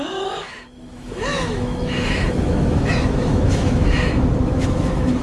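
A woman gasping and breathing heavily, short hard breaths about once a second after a couple of brief voiced moans, over a steady low hum.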